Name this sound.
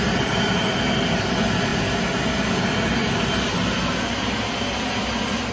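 hand dryer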